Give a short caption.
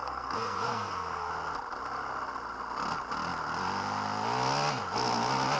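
A small off-road vehicle's engine running and revving up and down as it drives over rough grassy ground, with a few knocks from bumps.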